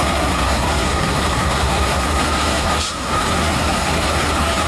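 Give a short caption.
Amtrak GE Genesis P42 diesel-electric locomotive idling close by: a loud, steady engine noise.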